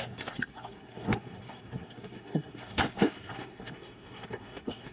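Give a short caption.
Shower spray running steadily.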